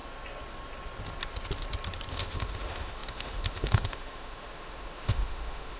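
Typing on a computer keyboard: a quick run of keystrokes, then two or three louder single clicks near the end.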